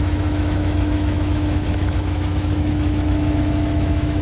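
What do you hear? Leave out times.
Steady low mechanical hum and rumble with a constant droning tone.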